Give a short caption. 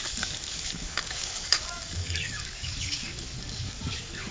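Tomato and onion masala sizzling in a miniature clay pot.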